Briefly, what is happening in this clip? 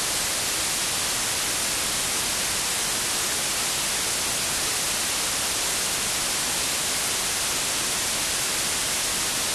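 Steady static hiss from a VHS tape transfer, strongest in the highs, with no other sound over it.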